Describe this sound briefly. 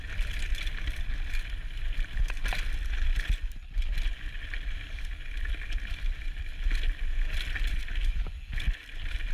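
Mountain bike descending fast over a rocky dirt track. Wind rumbles steadily on the microphone, and the bike rattles and knocks sharply over stones.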